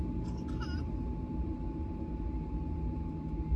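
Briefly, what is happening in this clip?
Cabin noise inside a Boeing 737-900 taxiing after landing: a steady low rumble from the idling engines and the rolling landing gear.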